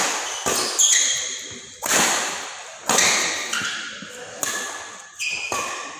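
Badminton rackets striking the shuttlecock in a fast doubles rally, a sharp smack about once a second, each echoing in the hall. Short high squeaks, typical of court shoes, come between some of the hits.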